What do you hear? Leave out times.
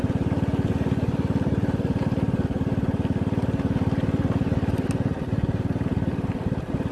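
Motorcycle engine running steadily while riding along at low speed, with a low rumble underneath.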